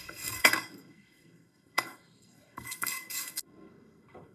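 Whole spices being stirred in a dry nonstick frying pan with a silicone spatula: a few short scrapes and rattles of seeds against the pan, with near-silent gaps between.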